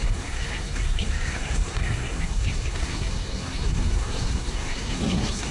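Ducklings peeping: many short, high, faint peeps scattered and overlapping, over a low background rumble.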